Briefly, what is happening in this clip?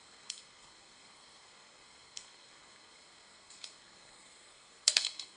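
Scattered light clicks and taps from handling a carbon fishing rod.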